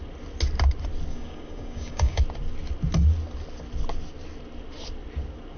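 Gloved hands handling and opening small trading-card boxes: scattered sharp clicks and taps, the loudest about three seconds in.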